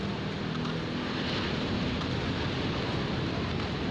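Steady outdoor noise of wind and surf at a beach, a dense even rush with no distinct events.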